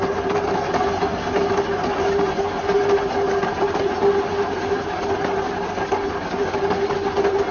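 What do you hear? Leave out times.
Heavy machinery running steadily, with a constant hum over a continuous rattle.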